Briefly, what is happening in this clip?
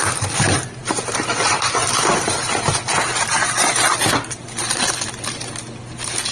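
Thin clear plastic bag crinkling as a small plug adapter inside it is handled and unwrapped.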